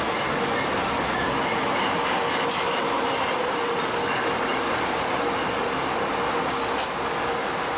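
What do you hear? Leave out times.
Loud, steady city street traffic noise with a steady hum running through it.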